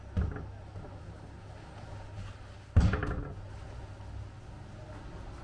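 Balls of bread dough thudding down onto a floured wooden dough tray, three times, the middle one loudest, over a steady low hum.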